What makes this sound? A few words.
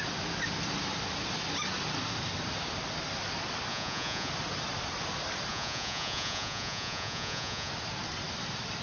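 ambience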